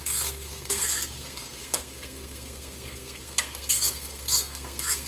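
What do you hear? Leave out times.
Chopped onions frying in a skillet, sizzling as they are stirred around the pan.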